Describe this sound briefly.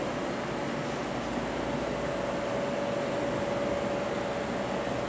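A steady droning noise of rumble and hiss.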